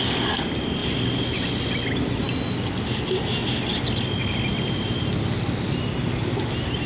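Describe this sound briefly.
Bush ambience: a steady high-pitched insect drone.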